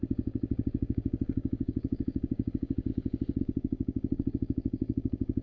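Leonart 125 cc motorcycle engine idling steadily while the bike stands still, a quick, even beat that holds the same speed throughout.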